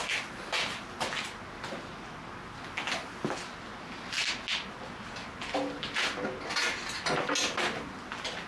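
Manual sheet-metal bending brake being heaved on: scattered clicks, clunks and creaks from its clamp bar and bending leaf as it strains at its full three-foot width. The sheet may be a little too thick for it to bend.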